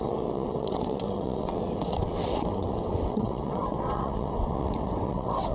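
Geese calling faintly with short honks, mixed with several sharp clicks and knocks in the first half.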